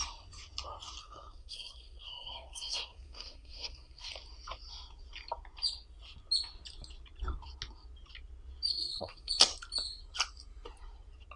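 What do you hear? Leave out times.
Close-miked mouth sounds of eating an ice lolly: wet chewing and biting, with many short sharp clicks throughout.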